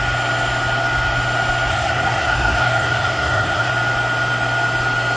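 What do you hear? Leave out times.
Craft heat tool blowing steadily with a thin steady tone, heat-setting embossing powder on stamped cardstock as the powder melts.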